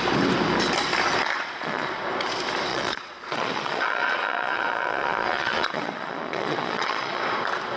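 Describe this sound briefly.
Ice skates scraping and carving on the rink ice, with scattered sharp clicks and knocks of sticks and pucks.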